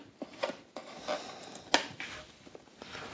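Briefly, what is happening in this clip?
Protective packaging being handled and pulled off a kitchen appliance: a few sharp clicks and knocks.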